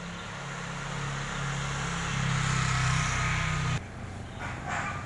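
A low mechanical hum grows louder for about four seconds and then cuts off suddenly. A single sharp click follows.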